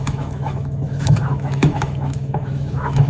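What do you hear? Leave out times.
Wooden spoon stirring thick chickpea-flour batter in a pot: scattered soft taps and knocks of the spoon against the pot.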